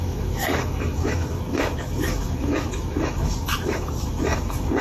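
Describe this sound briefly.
A person chewing slices of crisp persimmon: faint, irregular crunches and mouth clicks.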